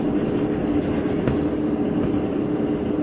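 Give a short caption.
Pencil scratching on paper as a portrait is sketched and shaded in short strokes.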